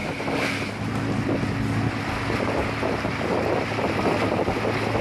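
Engine of a small passenger boat running steadily at cruising speed, a constant low hum, with wind buffeting the microphone and water rushing and splashing past the hull.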